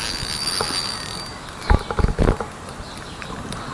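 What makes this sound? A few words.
fish splashing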